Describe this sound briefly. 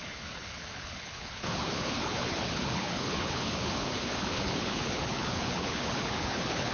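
Rushing water of a rain-swollen mountain stream pouring in cascades over granite boulders: a steady, loud rush.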